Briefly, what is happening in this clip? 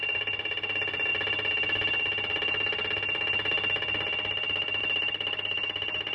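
Vermeer PD10 pile driver's hydraulic hammer driving a steel pile into the ground in rapid continuous blows over its running engine, with a steady high-pitched ringing tone throughout.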